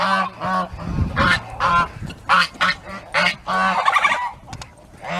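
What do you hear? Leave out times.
A flock of domestic geese honking, many short calls overlapping one another without a break.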